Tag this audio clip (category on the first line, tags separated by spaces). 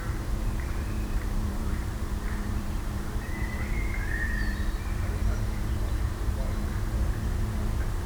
Soundscapes > Nature
meadow raspberry-pi field-recording